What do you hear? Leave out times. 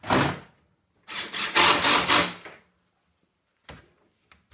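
Cordless drill driving screws in about a dozen short bursts, grouped in runs, fastening small casters to a plywood shop cart.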